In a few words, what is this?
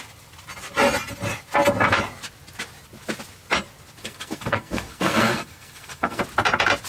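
angle grinder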